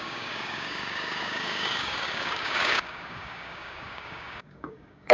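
Vehicle on the move, a steady rushing road and wind noise that cuts off abruptly about two and a half seconds in and gives way to a quieter hiss, with a short sharp knock near the end.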